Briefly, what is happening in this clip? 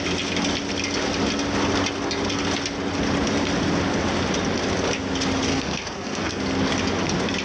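Liebherr 954 high-reach demolition excavator working: its diesel engine and hydraulics run with a steady hum under continuous crunching, cracking and falling of concrete and masonry as the building is torn down, with a few sharper cracks.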